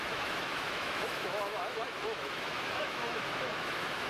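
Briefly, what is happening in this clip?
Steady rush of whitewater churning below a dam spillway, with a few faint voices mixed in.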